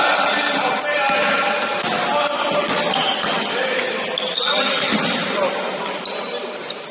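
Basketball bouncing a few times on a wooden sports-hall court amid sneakers squeaking and players calling out, all echoing in the large hall.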